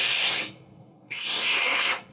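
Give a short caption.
Bobcat screaming.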